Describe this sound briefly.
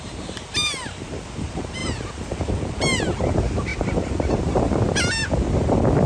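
Laughing gulls calling overhead.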